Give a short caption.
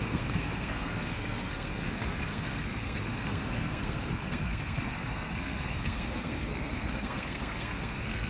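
Fountain water splashing steadily, with a low hum underneath and a few brief low thumps.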